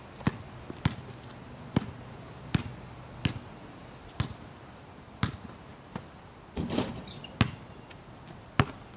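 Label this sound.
basketball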